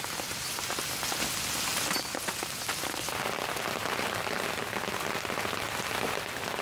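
Rain pattering on surfaces: a dense run of small drop ticks that grows heavier about three seconds in.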